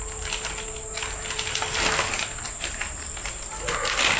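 Plastic bag rustling and crinkling as it is snipped open with scissors, over a steady high-pitched whine.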